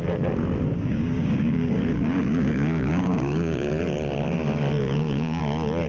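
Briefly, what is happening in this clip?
Race ATV engine revving hard under load, its pitch climbing and dropping again and again as the throttle is worked.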